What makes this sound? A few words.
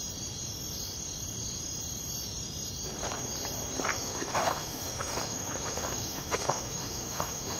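cricket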